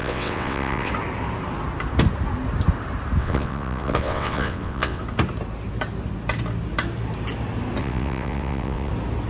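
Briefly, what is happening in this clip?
Utensils clinking and scraping against a bowl as salad is stirred and tossed, in many irregular sharp clicks, over a steady low background hum.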